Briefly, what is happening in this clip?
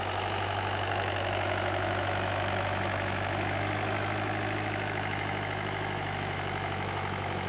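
The diesel engine of a Hyundai 55W wheeled excavator runs steadily as it digs and loads soil. Its note shifts a couple of times, and there are a few sharp knocks.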